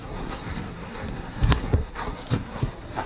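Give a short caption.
Bicycle rattling over a rough gravel and cobblestone road surface, with irregular knocks.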